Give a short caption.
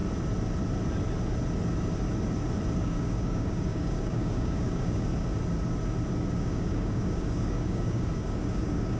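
Helicopter in flight, heard from inside the cabin: a loud, steady rotor and engine drone with a constant high whine over it.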